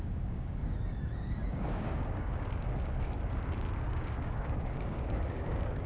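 Wind buffeting the microphone in flight under a paraglider, a loud, steady low rush.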